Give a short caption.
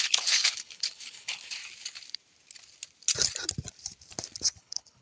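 Close rustling and scraping of a phone being handled and propped up against something to film.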